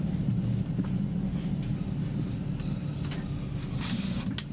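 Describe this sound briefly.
Steady low diesel rumble of a KiHa 85 series diesel railcar.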